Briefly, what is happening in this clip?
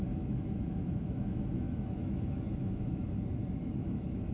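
Steady, loud low rumble of a Boeing 767-300ER's jet engines and airflow, heard inside the cabin at a window seat beside the wing engine.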